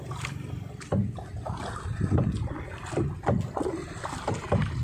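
Small boat on the water: irregular low surges of water sloshing and knocking against the hull, with a few short clicks over a steady low hum.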